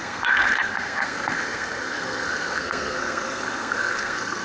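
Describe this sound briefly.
Irregular mechanical clicks and rattles over a steady background of street traffic.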